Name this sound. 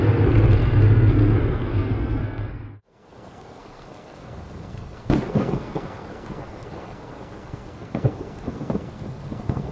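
rain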